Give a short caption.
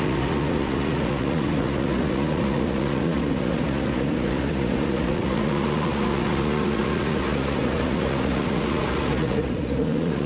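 Sportsman stock car's V8 engine heard loud from inside the cockpit.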